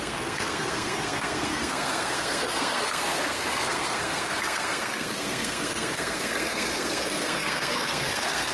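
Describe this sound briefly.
Mountain stream water rushing and splashing over rocks, a steady wash of sound.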